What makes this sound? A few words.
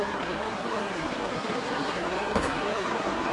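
river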